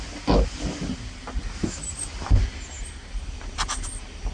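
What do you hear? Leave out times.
A few dull knocks and soft rustles from someone moving about while filming handheld, three of the knocks heavier than the rest. Faint high chirps come and go between them.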